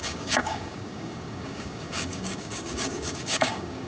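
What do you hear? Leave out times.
Knife slicing an onion into rings on a wooden cutting board: faint crisp cuts and scrapes.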